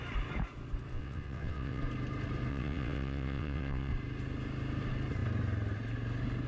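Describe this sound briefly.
ATV engine running as the quad rides a dirt trail, its pitch rising and falling with the throttle.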